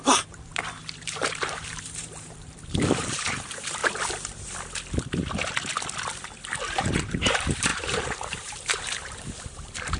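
Shallow muddy water splashing and sloshing in irregular strokes as hands grope and dig through the mud and water of a ditch, with feet wading.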